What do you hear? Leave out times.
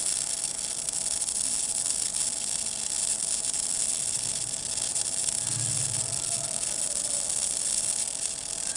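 Electric arc welding on a steel pipe: a steady crackling, sizzling hiss of the arc that runs on without a break.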